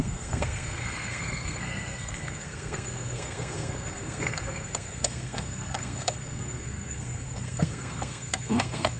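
Outdoor ambience with a steady low rumble and a thin, steady high whine. Faint high chirps come in early, and scattered light clicks and rustles follow through the second half.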